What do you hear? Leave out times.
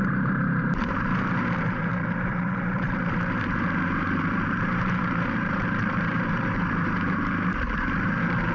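Dirt bike engine running under way on a dirt trail, a steady engine note that shifts in pitch a few times as the throttle changes.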